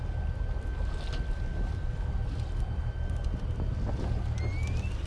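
Steady low rumble of a fishing boat's engine, with wind on the microphone. Over it runs a faint steady whine, and a short rising whine comes about four and a half seconds in.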